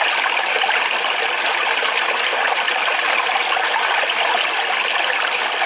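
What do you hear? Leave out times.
Small stream running over a low rocky step, a steady rush and trickle of water with little splashes.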